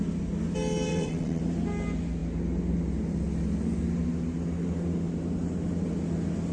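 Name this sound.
ambulance siren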